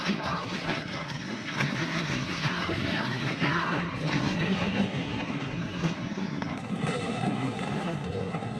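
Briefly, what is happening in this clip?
Park toy train running along its narrow-gauge track, a steady low rumble with voices over it.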